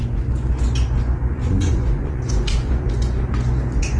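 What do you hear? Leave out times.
Crisp iceberg lettuce being torn by hand and chewed: scattered short, crisp snaps and crunches over a steady low hum.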